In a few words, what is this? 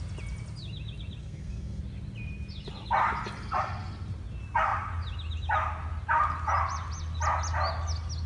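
dog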